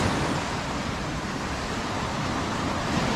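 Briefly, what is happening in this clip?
Sea waves washing onto a beach.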